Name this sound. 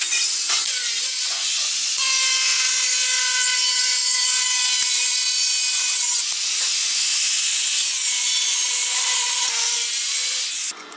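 angle grinder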